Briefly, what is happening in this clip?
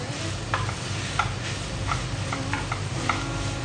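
Cooking utensil scraping and knocking against a frying pan as shredded chicken is stirred over a faint sizzle.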